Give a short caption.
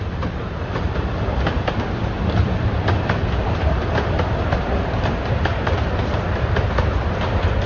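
Narrow-gauge steam train running past with a steady low rumble and many sharp clicks from its wheels on the track.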